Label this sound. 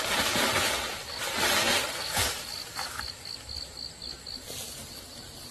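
insect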